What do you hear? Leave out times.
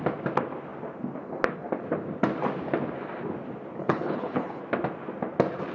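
Fireworks and firecrackers going off all over a city at once: a dense, continuous barrage of overlapping distant bangs and crackles.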